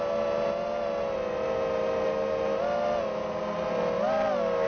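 Armattan Rooster 6-inch FPV quadcopter's 2300 KV motors and propellers whining in flight. The pitch shifts up and down with throttle, with a short rise near the end.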